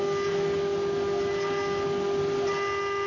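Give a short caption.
CNC router spindle running at a steady high pitch while a fine engraving bit carves a relief into a metal block, with the noise of the cut beneath the whine.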